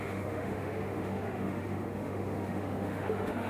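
Steady wash of shallow seawater and wind noise on the microphone over a constant low hum.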